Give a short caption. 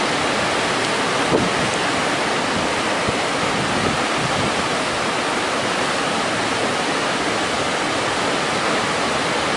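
Atlantic Ocean surf breaking and washing on a sandy beach: a steady, even rush of waves.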